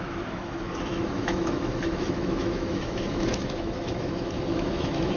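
Historic tram running along the track, heard from on board: a steady rumble of wheels on rail with a constant low hum and scattered clicks.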